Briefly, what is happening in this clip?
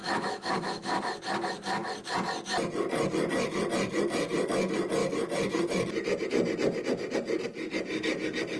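Hand rasp and file shaping a wooden hammer handle in quick back-and-forth strokes.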